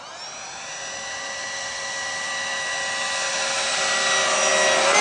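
Electric ducted fans of a radio-controlled XB-70 Valkyrie model whining steadily and getting steadily louder; near the end the pitch drops.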